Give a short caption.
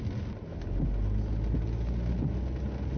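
Car driving on rain-soaked streets, heard from inside the cabin: a steady low rumble of engine and tyres on the wet road, with light ticks of raindrops on the windscreen.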